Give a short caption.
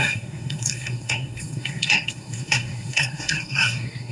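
Metal fork and knife clinking and scraping against a porcelain plate while cutting boiled lamb neck: a string of sharp clinks.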